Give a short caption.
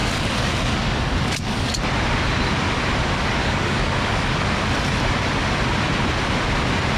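Steady, even roar of the Stuibenfall waterfall's falling water, with a couple of sharp clicks.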